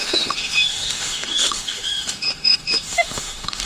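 Metal-detector pinpointer beeping in short high runs as it is worked over the dig hole, with a few sharp clicks from a knife cutting into the soil and short chirps among them.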